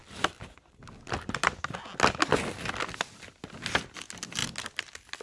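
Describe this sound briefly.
Handling noise from a new diary and its packaging: irregular crinkling, rustling and sharp clicks and knocks close to the microphone as it is worked at to get it open.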